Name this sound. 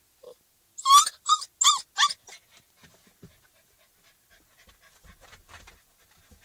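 dog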